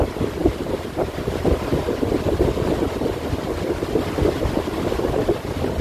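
Steady, uneven rushing and buffeting, like moving air hitting the phone's microphone, with most of the noise low down.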